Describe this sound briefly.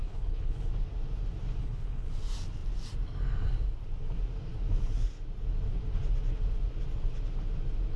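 Steady low road rumble inside a Tesla's cabin as it drives on a wet road in the rain.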